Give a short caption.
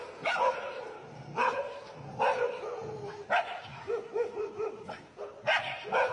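Dog barking over and over in quick runs of barks.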